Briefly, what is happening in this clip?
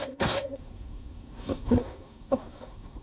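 Brad nailer firing brads through plywood.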